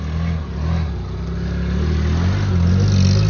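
Suzuki Carry mini truck's engine running as the truck pulls away on a dirt track, its pitch wavering and rising as it accelerates and growing louder toward the end.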